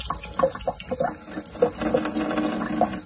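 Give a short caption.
A faucet running a thin stream of water into a sink, with irregular short splashes and ticks as a cat laps at the falling water.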